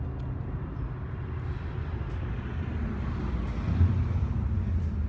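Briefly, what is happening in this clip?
Road traffic: a steady low engine hum.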